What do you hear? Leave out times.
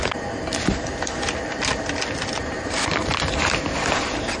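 Plastic vacuum-pack film crinkling and tearing as it is peeled off a black plastic meat tray.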